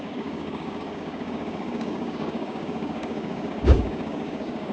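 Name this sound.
scooter engine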